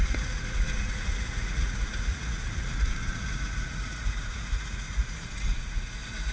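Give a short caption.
Electric moped's brushless motor (Axi 5345/14HD outrunner on a Jeti Spin ESC) whining thinly under a steady rumble of wind on the microphone.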